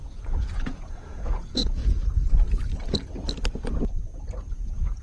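Scattered knocks and clicks of hands and gear against a small boat's deck and hatch, over a low irregular rumble of wind and water, with a faint steady high whine behind them.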